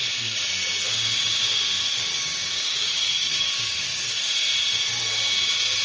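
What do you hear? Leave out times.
Miniature RC helicopter hovering, its motor and rotors giving a steady high-pitched whine that swells and fades a little as it moves about.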